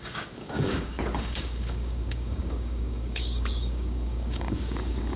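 A cat purring, a steady low rumble that starts about a second in, with a few light clicks and rustles.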